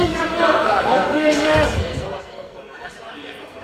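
Raised voices for about two seconds, then a quieter stretch of background noise.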